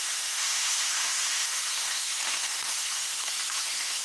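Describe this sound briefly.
Hot oil sizzling steadily as food deep-fries, with a few light clicks.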